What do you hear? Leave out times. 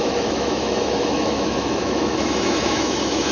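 Hobby spray booth extractor fan running steadily, with the hiss of paint being sprayed onto a small plastic model part.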